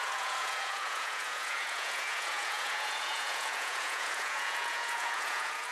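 Audience applauding steadily, fading out at the very end.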